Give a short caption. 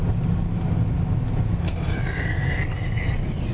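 Car engine and road noise heard from inside the cabin while driving: a steady low drone.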